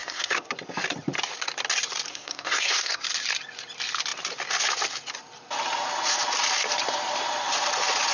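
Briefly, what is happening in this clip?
Packing being handled by hand: a plastic bag crinkling and rustling, and foam packing pieces and tape being pulled off a printer, making many sharp clicks and crackles.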